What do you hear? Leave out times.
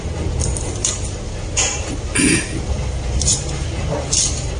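Kitchen knife cutting through a crisp green vegetable, some cuts made against the thumb and some down onto a wooden chopping board.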